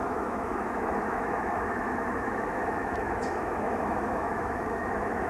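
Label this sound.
jet engine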